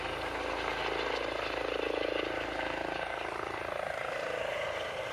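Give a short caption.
Air-ambulance helicopter running close by at low height: a loud, steady rotor and turbine noise with a high, even whine over a low rumble, swelling a little a few times.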